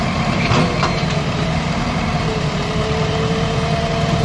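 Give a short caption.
JCB 3DX backhoe loader's diesel engine running steadily under work, with a steady whine.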